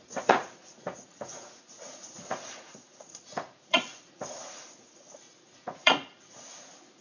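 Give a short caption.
Irregular knocks and clatters of a mixing bowl as Irish soda bread dough is mixed and worked by hand, a few of the knocks ringing briefly.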